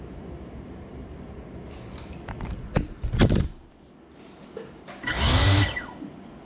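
A small FPV drone dropping and hitting a tile floor with sharp knocks about three seconds in. About two seconds later comes a short, loud mechanical whir whose pitch sweeps.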